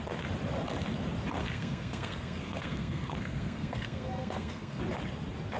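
Footsteps of a person walking, about two steps a second, over a faint steady outdoor background.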